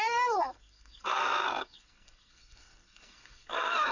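Birds calling: a short squawk that rises and falls in pitch at the start, then two harsh, noisy calls about half a second long, spaced a couple of seconds apart.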